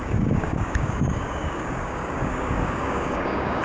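Outdoor street background: a steady hum of traffic, with a few short low rumbles of wind buffeting the camera's microphone in the first second and a half.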